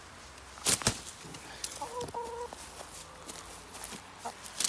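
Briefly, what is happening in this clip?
Chickens clucking.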